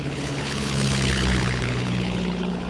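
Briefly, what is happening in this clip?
Propeller airplane's piston engine droning steadily.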